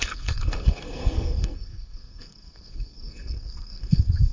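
Insects trilling steadily in a high, even tone, with faint rustles and soft low knocks of handling near the end.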